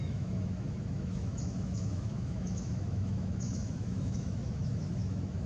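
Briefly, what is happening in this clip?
Many short, high chirps scattered over a steady low engine-like hum.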